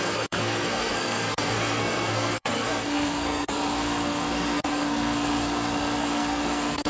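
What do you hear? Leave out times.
Steam locomotive hissing steam in a loud, steady rush, with a steady tone sounding through most of it and a few brief gaps.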